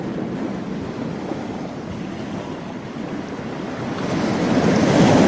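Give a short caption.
Sea waves washing onto a chalk-pebble beach.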